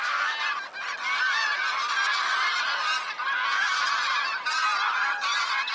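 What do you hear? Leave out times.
Dense chorus of a large flock of waterbirds calling, many harsh, wavering calls overlapping at once without a break.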